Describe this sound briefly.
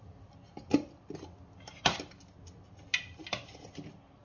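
A stainless steel pot and a plate knocking and clinking together as the pot is turned over to turn a baked cake out. About seven separate knocks.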